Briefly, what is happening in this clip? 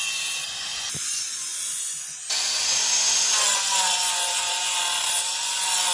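Electric angle grinder with a sanding pad running against a wooden knife handle, its whine dipping and rising as it is pressed into the wood.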